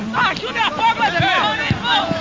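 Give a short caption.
Players shouting on a football pitch.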